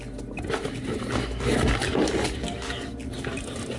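A small cardboard box being opened by gloved hands: cardboard flaps and paper packing rubbing and rustling, with a couple of sharp clicks about halfway through.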